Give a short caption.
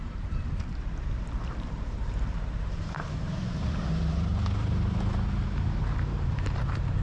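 Outdoor ambience with a steady low rumble and scattered light clicks.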